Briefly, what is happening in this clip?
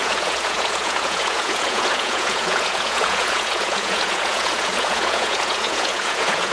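Stream water running over rocks: a steady, even rushing.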